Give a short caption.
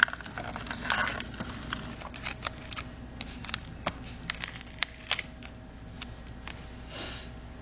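Dried masking fluid being rubbed and peeled off watercolour paper with a fingertip.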